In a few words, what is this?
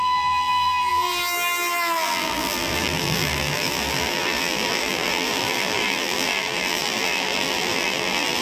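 train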